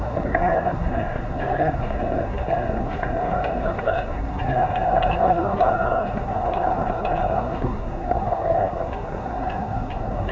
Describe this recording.
University campus. Local students tradition is that freshly graduated engineer or master of science must be thrown into the Kortowskie lake by his collegues. Also in winter...